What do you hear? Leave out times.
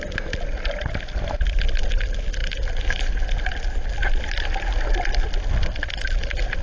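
Underwater sound picked up by a GoPro in its waterproof housing.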